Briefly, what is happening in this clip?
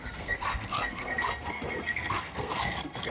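Dogs play-fighting, giving a handful of short vocal noises.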